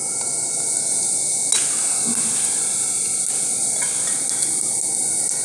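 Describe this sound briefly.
Cumin seeds sizzling in hot oil in a kadhai.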